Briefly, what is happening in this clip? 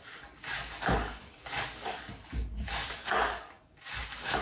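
Knife cutting garlic on a wooden cutting board: irregular scraping strokes and knocks.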